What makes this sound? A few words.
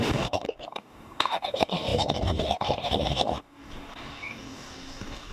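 scraping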